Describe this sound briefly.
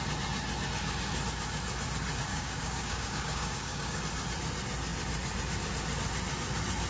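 Coin-operated rice milling machine running: a steady motor drone with milled rice grains pouring down the stainless-steel outlet chute.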